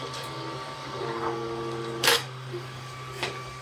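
Creality Ender-3 V2 3D printer starting to print. Its fans hum steadily while the stepper motors give off a whine of steady tones as the axes move, with a sharp click a little over two seconds in and lighter ticks near the end.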